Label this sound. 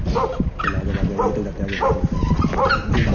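animal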